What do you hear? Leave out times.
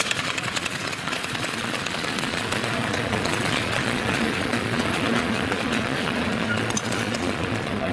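Speed-skate blades striking and scraping the ice in quick running strides during standing starts, over indoor rink noise with voices in the background.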